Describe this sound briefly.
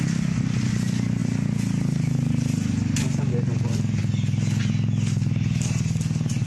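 A small engine running steadily at an even idle, a continuous low drone with a fine rapid flutter.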